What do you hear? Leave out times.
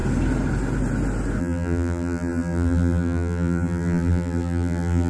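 A steady mechanical hum under a constant hiss.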